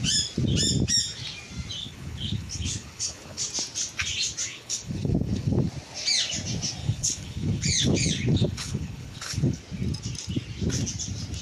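Rose-ringed parakeets giving short, shrill chirps, several falling sharply in pitch, with bursts of wing flapping.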